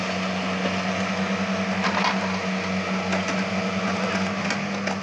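Small JCB tracked excavator's diesel engine running steadily, with a few short knocks from the working machine about two to five seconds in.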